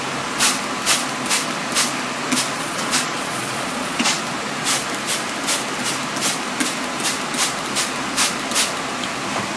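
Hand-held spray bottle squirting mist: a quick series of short hisses, about two a second, with a short pause around four seconds in, stopping about a second before the end.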